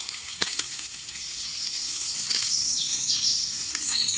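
Boxty potato pancakes sizzling in a frying pan, with a few faint clicks. From about one and a half seconds in, a songbird sings a long, high run of trilled notes over it.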